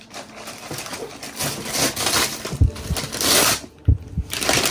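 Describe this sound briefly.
Wrapping paper being torn and crumpled off a large gift box in irregular rustling, crackling rips.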